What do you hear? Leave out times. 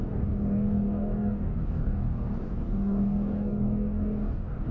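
Ford Mustang engine heard from inside the cabin, accelerating hard.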